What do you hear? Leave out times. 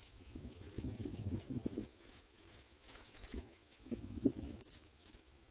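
Pipit nestlings begging in the nest.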